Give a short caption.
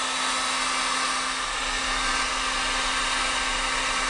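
Electric heat gun blowing hot air onto a moped's engine cases to loosen them for splitting.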